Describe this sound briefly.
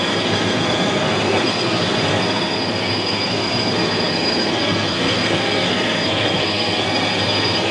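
Helicopter in flight, heard from inside the cabin: steady engine and rotor noise with several constant whining tones.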